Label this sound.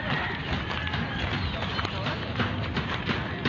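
footsteps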